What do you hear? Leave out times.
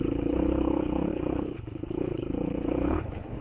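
Single-cylinder enduro motorcycle engine under throttle on a dirt track, revs rising and falling, heard from a helmet camera with wind noise and the rattle of the bike over rough ground.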